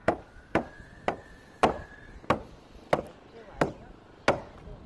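A hand tool chopping into a wooden plank: about a dozen sharp, even blows, roughly two a second.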